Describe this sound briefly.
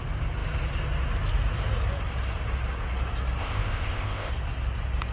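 Heavy diesel machinery engine running steadily with a low rumble, with a few faint knocks.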